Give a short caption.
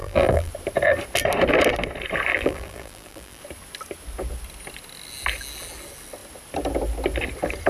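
Water lapping and slapping against a fishing kayak's hull and outriggers, with scattered sharp clicks and knocks from the fishing rod, reel and tackle being handled.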